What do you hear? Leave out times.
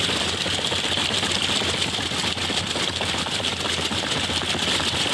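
Water turbine running under partial admission: a loud, steady noise of rushing water and machinery with a constant low hum, unchanging throughout.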